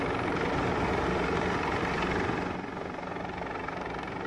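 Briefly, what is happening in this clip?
Military helicopters flying close by.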